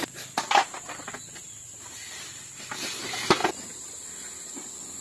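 Steady, high-pitched chirring of forest insects, with a few scattered knocks and clatters, the sharpest about three seconds in.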